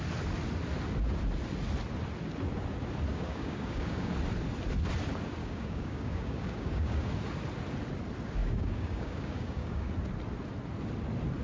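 Sea waves washing steadily on the shore, with wind buffeting the microphone in a few low gusts. The loudest gust comes about four and a half seconds in.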